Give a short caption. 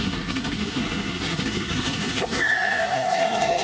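LNER A2 class three-cylinder Pacific steam locomotive hauling a loaded coaching train past at speed, with steam exhaust and wheel and coach running noise.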